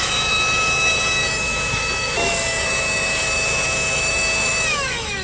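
Handheld cordless car vacuum running with a steady high motor whine that steps up slightly in pitch about halfway through, then winds down with a falling pitch near the end as the motor spins down.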